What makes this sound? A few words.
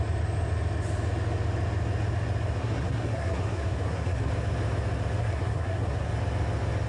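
diesel locomotive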